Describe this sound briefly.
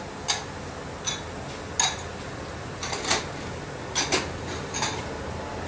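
Ceramic bowls clinking against one another and against shelf boards as they are stacked and handled.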